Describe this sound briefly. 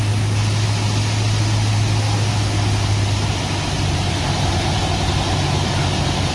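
Steady hum of the pump engines running the sand-dredging suction and the water jet, with the hiss of a high-pressure water jet spraying onto the sand. The engine hum shifts slightly in pitch a few times.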